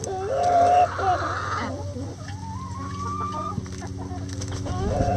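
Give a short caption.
A flock of hens clucking and making short rising calls as they crowd and peck at a hanging cabbage.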